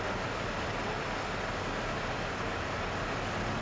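Dodge Ram pickup's Cummins diesel idling steadily while hitched to the pulling sled, a constant low hum with no revving.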